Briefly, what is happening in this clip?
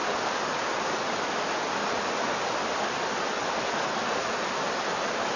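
Mountain creek rushing and splashing over a small rocky cascade: a steady, unbroken roar of white water.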